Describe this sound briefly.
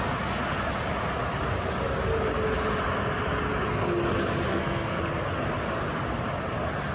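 Busy multi-lane expressway traffic passing below: a continuous wash of tyre and engine noise from cars and trucks.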